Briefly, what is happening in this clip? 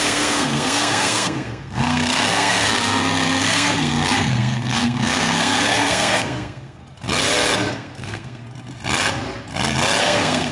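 Monster truck engine revving hard over and over, its pitch climbing and falling with each burst of throttle and dropping off briefly between bursts as the truck drives and wheelies.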